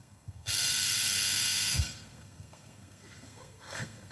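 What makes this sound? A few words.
doorbell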